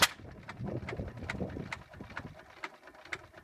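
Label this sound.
stationary engine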